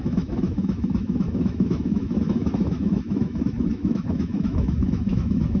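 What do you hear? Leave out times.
Class S13 train running at speed: a steady low rumble of wheels on rail, with the rapid repeated pounding of a flat wheel, the mark of a flat spot worn onto the wheel tread.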